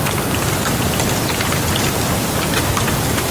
Soundscapes > Nature
ambience 1 day mountain winter snow
field recording on mountain daytime, recorded with zoom h6
winter, mountain